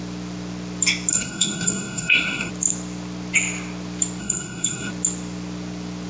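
About a dozen faint, sharp clicks of a computer mouse, irregularly spaced and starting a little over half a second in, against near-silent room tone with a faint steady hum.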